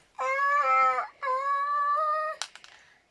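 A cat meowing twice: two drawn-out, fairly level calls of about a second each.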